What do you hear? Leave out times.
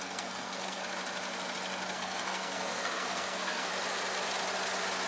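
Kubota ARN460 combine harvester's diesel engine and threshing machinery running steadily with a constant drone while it cuts rice.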